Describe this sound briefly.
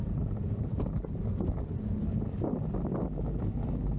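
Wind rumbling steadily on the microphone of a camera carried on a moving electric scooter.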